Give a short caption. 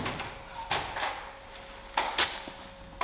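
Hands and a cloth rag rubbing and scraping over a brake caliper clamped in a bench vise.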